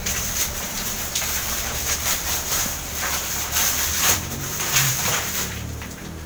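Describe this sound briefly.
Scattered clicks, knocks and rustling of objects and plastic bags being handled and moved about, with a faint steady high-pitched hiss behind.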